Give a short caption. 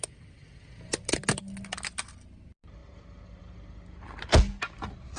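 A car's engine runs low and steady as its tyre rolls over objects on asphalt, with sharp cracks and pops as things are crushed.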